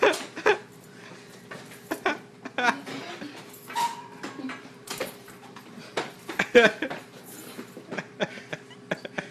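Men grunting and straining in short, irregular vocal bursts during a wrestling scuffle, with knocks and scuffing from bodies and feet.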